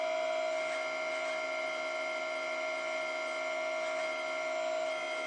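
Hydraulic pump of a THS radio-controlled Volvo EC480D excavator whining steadily at one constant pitch while the grapple works. It is the older pump, not the newer silent type, so it is far from silent. A single sharp click comes near the end.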